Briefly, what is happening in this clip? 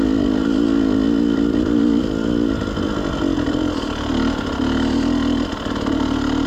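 Enduro dirt bike engine heard up close while riding a trail, its note rising and falling with the throttle.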